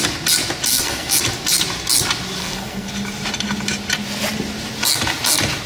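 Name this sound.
ratchet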